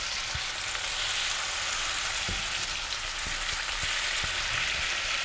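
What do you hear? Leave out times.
Marinated chicken pieces sizzling steadily in hot oil in a nonstick frying pan, with a few soft knocks of metal tongs against the pan.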